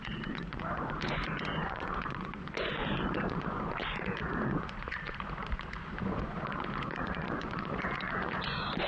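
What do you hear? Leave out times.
Ride noise from a bicycle on a wet paved path: wind rumbling on the microphone and a rising and falling hiss of tyres on wet pavement, with many small ticks and knocks throughout.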